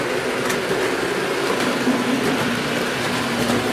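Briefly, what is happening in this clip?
H0-scale model trains running through a track helix: a steady rumble of wheels on the rails with the hum of the locomotive motors.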